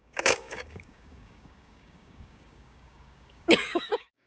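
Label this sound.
hair dryer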